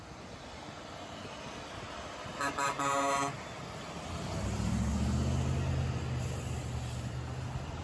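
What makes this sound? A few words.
truck air horn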